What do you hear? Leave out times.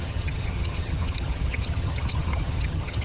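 Water sloshing and wind buffeting around an action camera held just above a river's surface, with scattered light clicks while a small spinning reel is cranked.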